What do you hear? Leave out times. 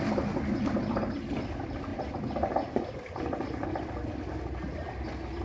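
Water sloshing and trickling around an elephant and its handlers wading in a bathing pool.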